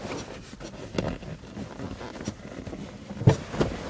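Handling noise inside a car: rustling and a few scattered clicks and knocks as a hand moves over the back seat, the loudest knock about three and a half seconds in.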